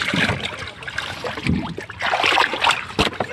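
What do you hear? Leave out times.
Shallow water splashing and sloshing in irregular bursts as a person wades and moves a loaded plastic basin through it, with a few sharp knocks.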